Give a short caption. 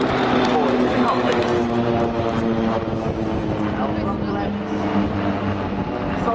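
A formation of Pilatus PC-7 turboprop trainers flying overhead: a steady propeller drone made of several held tones.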